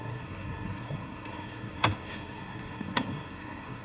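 Clicking at a computer: two sharp clicks about a second apart, with a fainter, duller click before them, over a faint steady hum.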